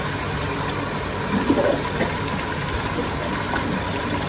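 Wort trickling and splashing steadily onto the grain bed in a mash tun, returned through a copper recirculation ring as the mash is recirculated.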